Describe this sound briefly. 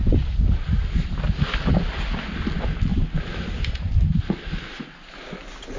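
Boots and hands scrambling over rough rock, with irregular scuffs, scrapes and small clicks of footfalls.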